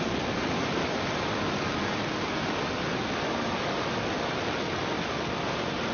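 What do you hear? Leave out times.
Racing go-kart engine running at speed, heard from an onboard camera, largely masked by steady wind noise on the microphone.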